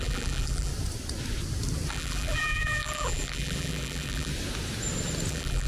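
Calico cat meowing twice: a level call about two and a half seconds in that drops at its end, and a second call near the end that rises and then falls.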